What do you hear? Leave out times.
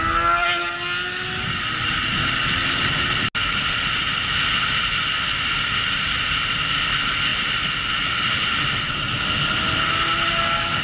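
Motorcycle ride heard from a helmet camera: a steady rush of wind and engine noise, with the engine revving up in rising sweeps a few times.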